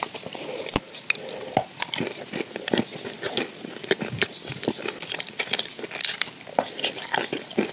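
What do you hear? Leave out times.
Close-miked chewing and crunching of shortbread biscuits with chocolate cream spread, full of sharp crackling mouth clicks.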